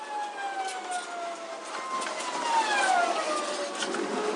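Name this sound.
wailing tone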